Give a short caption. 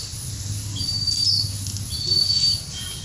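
Small birds chirping in the background, short high calls repeating throughout, over a low steady hum.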